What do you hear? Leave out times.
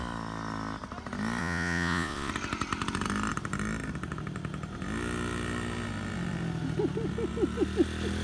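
Small children's dirt bike engines running and revving, the pitch rising and falling with the throttle.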